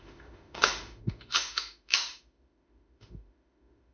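A pistol being loaded by hand: a quick run of about five sharp metallic clicks and clacks as the magazine is pushed into the grip and the gun is handled, then one faint click.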